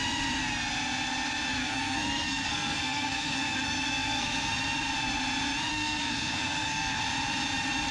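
GEPRC CineLog 35 ducted 3.5-inch FPV cinewhoop on 6S: its motors and propellers give a steady, loud whine at cruising throttle, the pitch dipping slightly a few times. Heard close-up from the drone's onboard GoPro.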